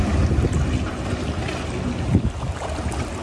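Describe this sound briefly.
Open-air water ambience with a heavy low rumble of wind on the microphone.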